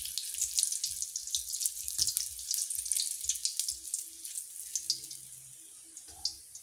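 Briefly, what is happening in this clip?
Hot oil sizzling and crackling with many small pops in a wok as golden-fried salt-and-chili tofu slabs are taken out.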